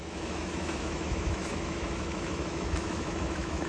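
A Volkswagen Golf's engine running at low speed as the car pulls up close, a steady low hum that grows louder over the first second, then holds.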